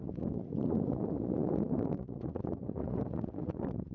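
Wind buffeting the camera microphone: a loud, fluctuating rumble, with faint short ticks above it.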